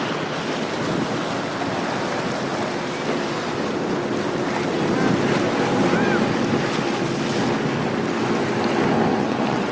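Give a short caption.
Outboard-powered center console boats running at speed through choppy water: engines droning as they pass, hulls rushing through the wake, with surf and steady wind on the microphone throughout.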